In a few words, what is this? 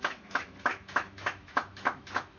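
clapping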